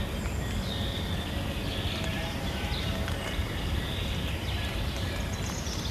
Buchenberg, Deutschland - Regentropfen
Es beginnt zu Regen.